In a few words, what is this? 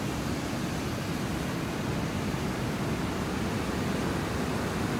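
river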